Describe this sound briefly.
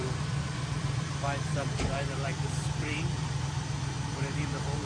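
Ford E-Series van engine idling with the hood up, with a steady high-pitched whine over the deep engine note: the whining noise being listened for.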